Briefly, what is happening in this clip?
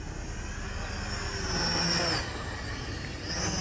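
XinXun X-53F mini quadcopter's motors and propellers whining in flight.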